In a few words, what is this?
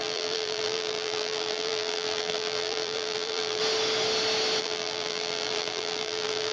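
air pump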